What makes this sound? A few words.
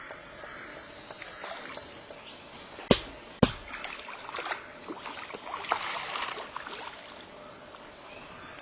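water splashing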